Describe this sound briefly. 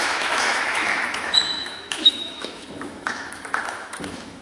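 Stretches of clapping in a large hall.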